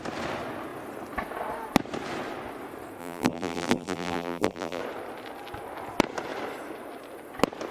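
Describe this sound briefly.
Fireworks display: aerial shells bursting with sharp bangs, about seven of them, unevenly spaced, over a continuous noisy crackle.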